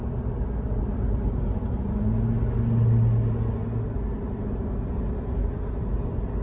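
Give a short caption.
Steady road and engine noise of a car cruising at freeway speed, heard from inside the cabin.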